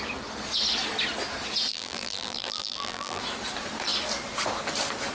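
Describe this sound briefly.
Birds chirping, with sharp slaps and scuffs of bare feet and hands striking stone paving during acrobatic martial-arts moves.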